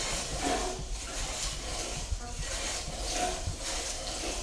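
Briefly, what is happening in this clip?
An old exercise bike being pedaled, its mechanism rattling and clicking irregularly.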